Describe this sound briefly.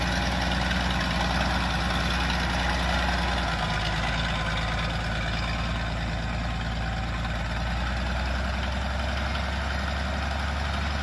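1969 Minneapolis-Moline G1050's LP-gas six-cylinder engine running steadily under way as the tractor drives across the field.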